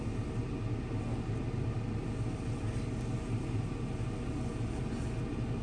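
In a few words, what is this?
engine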